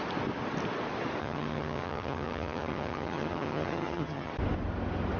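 City street traffic noise with wind buffeting the microphone; a heavier low rumble comes in about four and a half seconds in.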